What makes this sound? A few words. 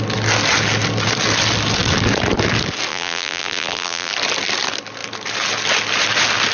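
packaging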